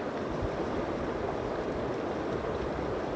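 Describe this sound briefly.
Shallow river running over and around rounded rocks, a steady rushing and burbling of flowing water.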